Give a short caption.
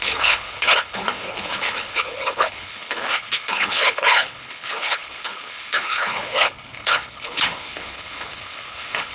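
Ground beef and chopped tomatoes and onions frying in a cast iron skillet: a loud, steady sizzle.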